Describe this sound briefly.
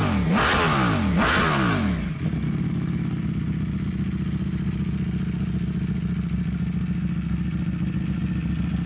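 Ducati Panigale V4's V4 engine through an aftermarket twin-outlet underbody exhaust, stationary.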